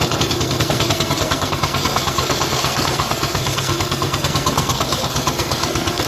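Fishing boat's engine idling with a steady, rapid, even beat.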